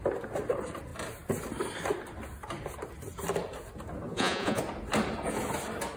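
Scattered clicks and knocks of hands working at a riding mower's engine cover, trying to pull it loose, with one sharper knock about halfway through.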